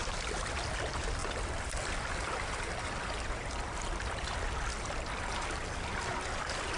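Small waves lapping and trickling against jetty rocks over a low, uneven rumble, with a sharp click about one and a half seconds in.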